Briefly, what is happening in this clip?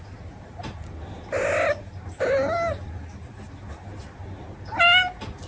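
Domestic tabby cat meowing repeatedly: about five short calls that rise and fall in pitch, with a few hoarser breathy sounds between them.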